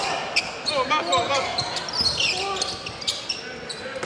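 Live basketball game sounds on a hardwood court: the ball bouncing in short sharp knocks, brief high sneaker squeaks, and players' and crowd voices over a steady murmur.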